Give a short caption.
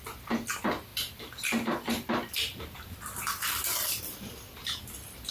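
Eating sounds at close range: chewing and lip-smacking.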